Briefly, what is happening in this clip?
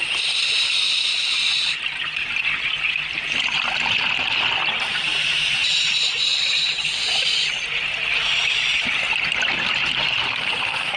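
Underwater sound of scuba divers breathing through their regulators.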